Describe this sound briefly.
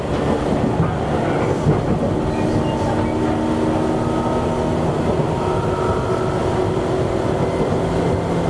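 Tobu 8000 series electric commuter train heard from aboard its MoHa 8850 motor car: steady running rumble with a motor whine that slowly rises in pitch as the train gathers speed.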